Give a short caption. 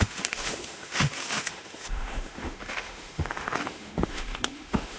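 Footsteps on a dry dirt trail through brush, with irregular crunches and crackles of twigs and dry leaves.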